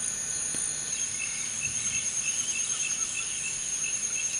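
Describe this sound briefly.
Forest insect chorus.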